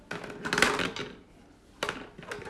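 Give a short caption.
Plastic toy guns handled and knocked about on a wooden floor.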